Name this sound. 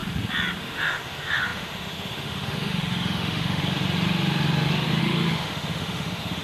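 crow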